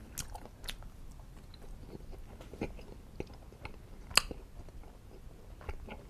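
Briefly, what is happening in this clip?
Close-up mouth sounds of a man chewing chewy gochujang-seasoned dried shredded squid, with many short sharp clicks scattered throughout.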